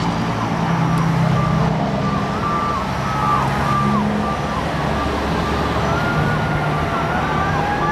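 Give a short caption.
Fire engine's Powercall electric siren wailing on an approach.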